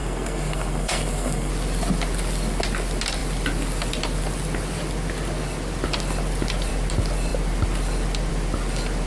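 Thick chiffon-style cake batter poured from a glass bowl onto a parchment-lined baking tray: faint scattered ticks and soft clicks, with one sharper click about half a second in, over a low steady hum.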